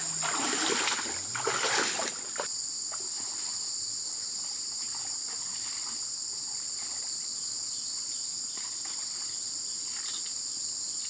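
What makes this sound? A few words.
wading footsteps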